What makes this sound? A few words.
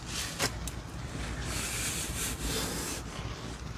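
sponge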